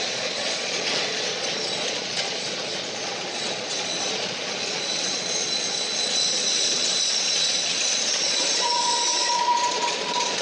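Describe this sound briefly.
Funicular cars running on their rails up and down a steep street, a steady rolling rumble and rattle of steel wheels on track.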